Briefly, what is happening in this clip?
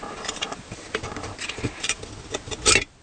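Small steel gearbox parts of an Adler MB250 engine clicking and clinking against each other and the aluminium crankcase as the gear shift mechanism is fitted by hand. Irregular sharp clicks, some with a short metallic ring.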